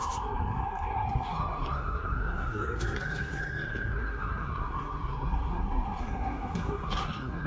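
Emergency vehicle siren wailing, its single tone sliding slowly up and down about every four seconds, over a low steady rumble.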